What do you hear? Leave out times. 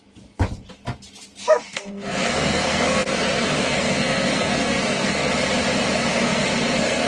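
Floured ormer (abalone) pieces sizzling in hot oil in a frying pan.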